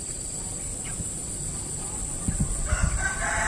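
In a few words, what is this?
bird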